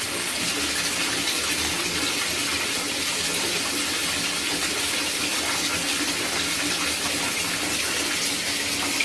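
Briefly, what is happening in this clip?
Water running steadily from a tap into a bathtub, a constant even rush with no break.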